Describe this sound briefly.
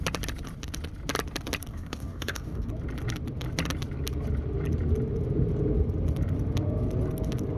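Road noise heard inside a moving car on a rough, potholed road: a steady low rumble with frequent clicks and rattles from the cabin.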